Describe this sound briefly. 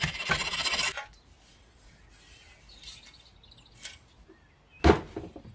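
Stiff hand brush scrubbing rust and grime off the rusted metal parts of an antique kerosene stove.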